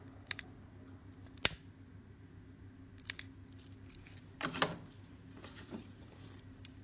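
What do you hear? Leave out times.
Hands working macrame cord while tying knots.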